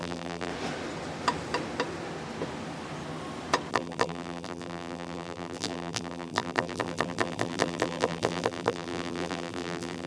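Cleaver chopping on a thick round wooden chopping block: a few separate strikes, then about two-thirds of the way in a quick run of about a dozen chops, around four a second.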